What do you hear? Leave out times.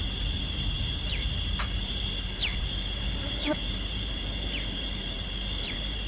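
Wild outdoor ambience: insects droning steadily on one high pitch.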